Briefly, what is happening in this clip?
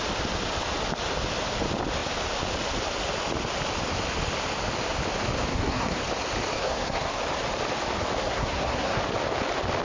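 Muddy flash-flood water laden with rocks and debris rushing in a steady, loud torrent down a drainage channel and over a road.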